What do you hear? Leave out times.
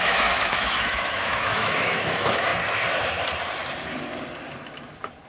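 H0-scale model trains running on the track: a steady whirring rush with light rapid clicking of wheels over rail joints and turnouts.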